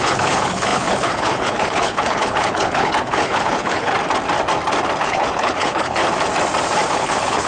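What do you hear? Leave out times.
Small grain thresher belt-driven by a horse treadmill, running with a steady, dense mechanical clatter and whir as wheat bundles are fed into its cylinder.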